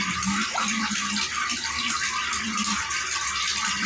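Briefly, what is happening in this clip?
A steady, even hiss with faint low hum patches coming and going, heard in a pause between the narrator's words.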